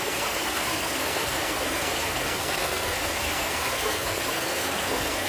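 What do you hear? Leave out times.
Steady rushing noise with no clear pitch, holding level throughout.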